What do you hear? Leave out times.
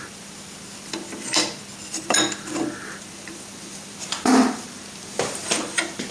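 Metal clanks and knocks as a cast-iron G-clamp is fitted and tightened onto a cracked aluminium starter motor end case on a steel bench. There are a handful of separate knocks.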